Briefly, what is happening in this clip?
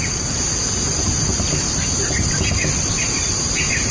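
Steady high-pitched drone of an insect chorus in the forest undergrowth.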